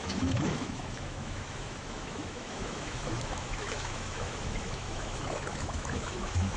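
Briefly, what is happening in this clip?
Sea water sloshing and lapping right against a camera held at the waterline, with small waves washing over the rock ledges. A handful of sharper splashes stand out now and then.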